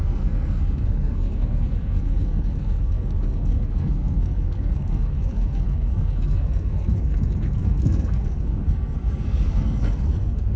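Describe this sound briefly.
Steady low rumble of engine and tyre noise inside the cabin of a moving car.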